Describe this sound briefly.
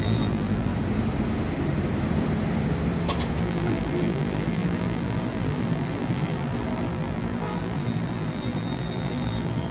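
Steady low background rumble with no speech.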